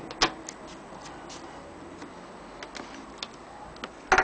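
Handling noise: a couple of sharp clicks at the start, a few faint ticks, then a short burst of clatter near the end. There is no steady rhythm, so the sewing machine is not being cranked.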